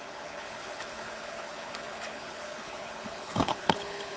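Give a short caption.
Cordless power driver turning a socket on a sway bar bushing bracket bolt.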